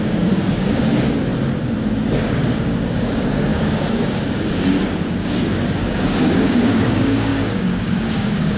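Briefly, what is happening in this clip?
Motocross bike engine running steadily close by, its pitch wavering up and down, with other dirt bikes running on the track.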